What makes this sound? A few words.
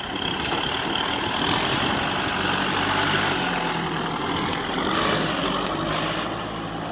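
tractor engine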